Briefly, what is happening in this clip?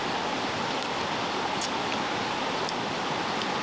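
A rocky stream's white water rushing: a steady, full rush of water.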